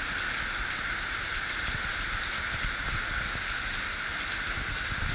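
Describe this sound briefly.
Steady hiss of a heavy downpour, with irregular low rumbles underneath.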